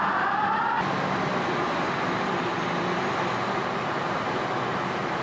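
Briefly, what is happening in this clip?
Fire truck sirens wailing.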